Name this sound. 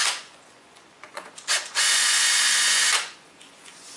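electric screwdriver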